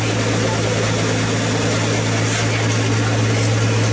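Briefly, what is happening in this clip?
Steady low mechanical hum.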